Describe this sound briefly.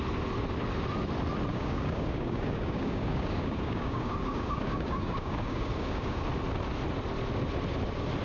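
Go-kart running at race pace around the track, its motor note wavering up and down a little through the corners, with wind buffeting the onboard microphone.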